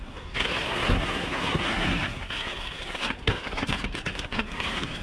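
Loud rustling and crackling of plastic bags and rubbish being handled in a dumpster, starting about half a second in, with scattered knocks.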